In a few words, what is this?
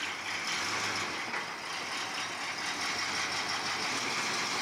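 truck engine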